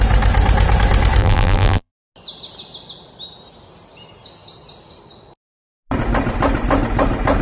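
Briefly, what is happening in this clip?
Tractor engine sound, a steady rapid putter with an even beat, for toy tractors hauling mangoes.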